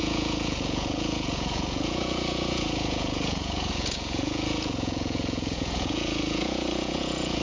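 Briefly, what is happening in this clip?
Dirt bike engine running under way.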